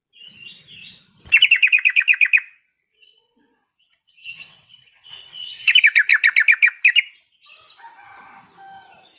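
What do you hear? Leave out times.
Yellow-vented bulbul (trucukan) calling.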